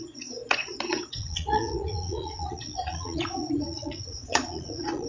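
Close-up eating sounds: wet mouth smacks and scattered sharp clicks of chewing barbecued meat, over a faint steady high whine.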